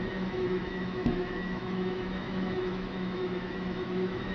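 Arno Planetária Essencial stand mixer running steadily, its motor humming as the beaters whip a milk-and-emulsifier ice cream base to build up its volume. A single brief click comes about a second in.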